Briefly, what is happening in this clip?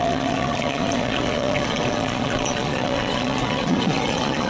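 Oatmeal simmering in a saucepan: a steady run of small bubbles popping.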